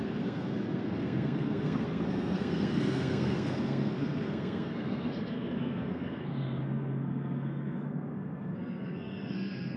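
Steady outdoor background drone of distant motor traffic, with a low engine hum that slowly shifts in pitch.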